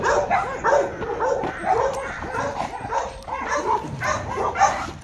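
Dog barking and whining in a quick run of short, pitched calls.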